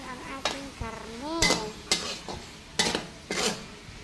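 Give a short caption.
Metal spatula stirring and scraping chopped pork in an oiled wok, striking the pan with repeated sharp clanks over a steady sizzle of frying.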